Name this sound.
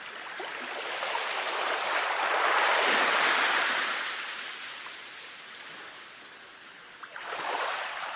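waves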